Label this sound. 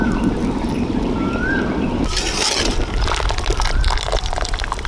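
dripping water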